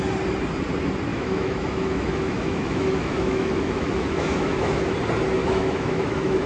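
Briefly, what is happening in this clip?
New York City subway train running through an underground station.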